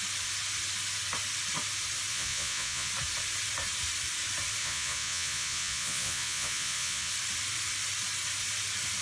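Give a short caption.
Diced pancetta frying in oil in a wok, sizzling steadily. A few short light clicks and knocks stand out from it now and then.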